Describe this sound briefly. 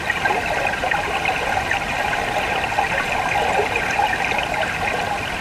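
Steady noise of flowing river water, heard underwater through a submerged camera's housing, with a few faint steady tones running through it.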